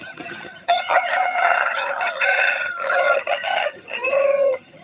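A gamecock crows once, one long crow starting about half a second in and lasting about four seconds, ending on a drawn-out lower note.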